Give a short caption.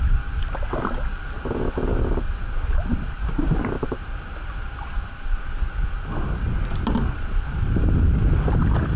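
Water splashing in several irregular bouts as a pike is brought into a landing net beside an inflatable boat.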